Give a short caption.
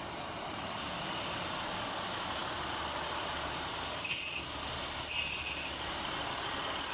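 A pair of Class 150 Sprinter diesel multiple units running past.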